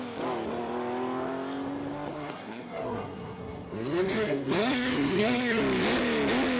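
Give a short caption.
Classic rally cars, Porsche 911s among them, accelerating hard one after another: engine pitch climbs and drops back with each gear change, with a few sharp dips and recoveries as they brake and pull out of corners.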